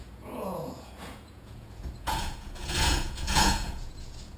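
Steel hand chain of an overhead chain hoist rattling and clinking as it is grabbed and pulled, in a few loud bursts a little past the middle.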